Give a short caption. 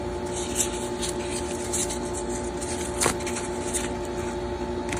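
Dry corn husk rustling and crackling as a steamed tamale is peeled open by hand.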